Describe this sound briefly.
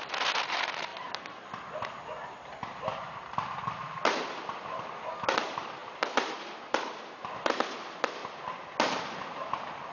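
Aerial fireworks show.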